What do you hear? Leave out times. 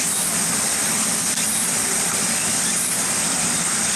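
Outdoor ambience.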